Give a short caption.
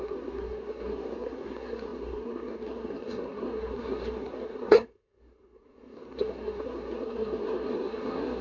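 Steady hum of a car engine running, heard from inside the cabin.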